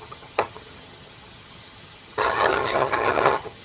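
Hands handling a carbon-nylon quadcopter propeller on a balancer shaft: a single click about half a second in, then a little over a second of rubbing and scraping past the middle as the prop is turned.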